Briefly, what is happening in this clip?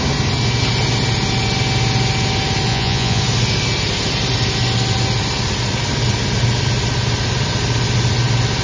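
OKK HM6300S horizontal machining center running during a rapid-traverse axis demonstration: a steady low hum and hiss, with faint motor whines that come and go as its axes move.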